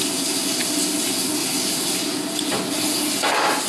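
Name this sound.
background noise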